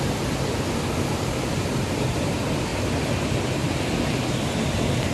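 Steady rush of water from a waterfall and cascade pouring over rocks into a pool.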